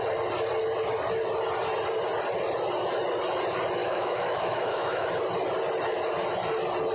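Steady loud drone of a ship's below-deck machinery and ventilation, a broad rumble and hiss with a steady humming tone over it that weakens mid-way and comes back strongly near the end.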